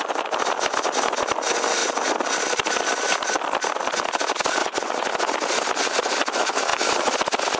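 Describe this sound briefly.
Suzuki GT550 two-stroke triple motorcycle with a sidecar running along the road, heard from the rider's position under a steady rush of wind noise.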